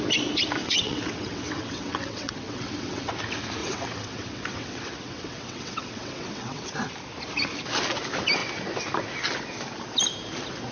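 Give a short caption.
Monkey giving short high-pitched squeaks and chirps in scattered clusters, with a few light clicks and pattering sounds between them.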